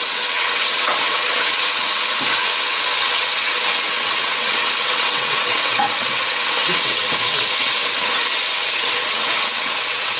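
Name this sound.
frying food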